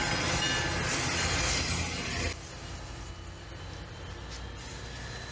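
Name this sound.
train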